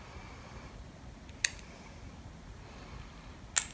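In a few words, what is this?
click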